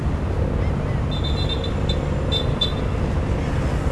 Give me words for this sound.
Soundscapes > Urban
AMBNaut-ZH6 Ambience, Nautical, River harbor, vehicles pass by, boats, motorcycles, cars, birds sing, people pass by, portuguese, walla FILI URPRU
Ambiência. Porto, tarde, gaivotas, barcos, motos e carros passando, perto do rio, sirenes, ruído da cidade, urbano, pessoas passando, português. Gravado no Centro de Manaus, Amazonas, Brasil. Gravação parte da Sonoteca Uirapuru. Em stereo, gravado com Zoom H6. // Sonoteca Uirapuru Ao utilizar o arquivo, fazer referência à Sonoteca Uirapuru Autora: Beatriz Filizola Ano: 2025 Apoio: UFF, CNPq. -- Ambience. Harbor, afternoon, seagulls, boats, motorcycles and cars pass by, near river, city hum, urban, people pass by, portuguese. Recorded at Downtown Manaus, Amazonas, Brazil. This recording is part of Sonoteca Uirapuru. Stereo, recorded with the Zoom H6. // Sonoteca Uirapuru When using this file, make sure to reference Sonoteca Uirapuru Author: Beatriz Filizola Year: 2025 This project is supported by UFF and CNPq.
ambience, barcos, birds, brazil, bus, car, city, field-recording, general-noise, harbor, honk, moto, motorcycle, pass-by, porto, rumble, sirens, soundscape, traffic, transito, vehicles, vozerio, walla